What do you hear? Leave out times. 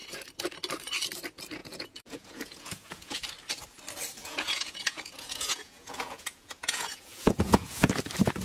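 A metal blade scraping and clinking in a crack in a stone boulder, as scattered sharp ticks that grow denser and louder.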